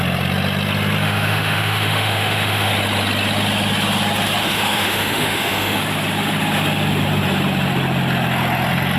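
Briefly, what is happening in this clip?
John Deere 5045D tractor's three-cylinder diesel engine running steadily under load while its cage wheels churn through paddy-field mud.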